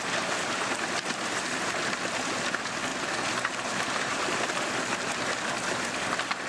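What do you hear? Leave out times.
Steady rush and splash of water as a stocking truck's tank is flushed out, live trout and water pouring down a chute into the lake.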